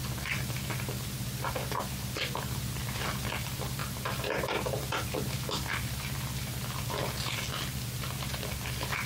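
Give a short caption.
Hands working a wet bar soap into thick lather: faint, irregular wet squelches and crackles of foam being squeezed and rubbed.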